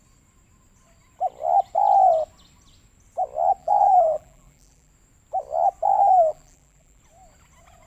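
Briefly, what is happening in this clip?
Spotted dove cooing.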